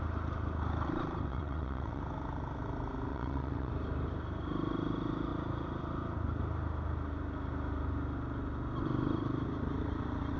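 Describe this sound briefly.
Motorcycle engine running on the move, revs rising and falling as the rider goes through the gears.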